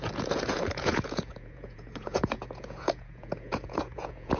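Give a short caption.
Unboxing a die-cast toy car by hand.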